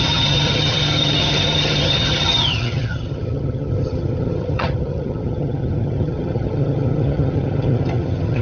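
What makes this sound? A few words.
hand dryer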